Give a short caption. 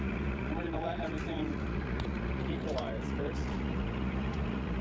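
A research boat's engine running steadily, a low even drone with a constant pitch.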